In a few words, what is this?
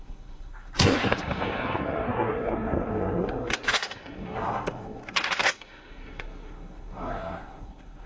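shotgun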